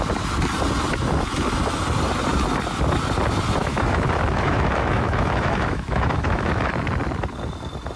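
Yamaha FZ-X motorcycle's single-cylinder engine running as it is ridden along a road, under heavy wind noise on the microphone. The rumble eases and gets quieter about seven and a half seconds in.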